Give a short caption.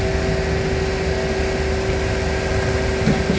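Concrete pump truck running steadily while pumping concrete through the delivery hose.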